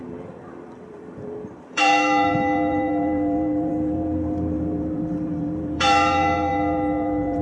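Large church bell in the cathedral's bell tower struck twice, about four seconds apart. Each stroke rings on and fades slowly.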